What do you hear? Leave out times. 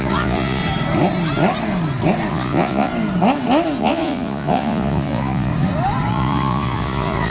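A vehicle engine revved in repeated quick blips.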